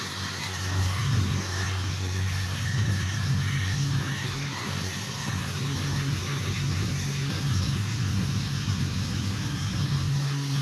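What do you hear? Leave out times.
Hand-held electric angle polisher running steadily with an 800-grit polishing pad pressed on a wet stone bench top, grinding out a scratch.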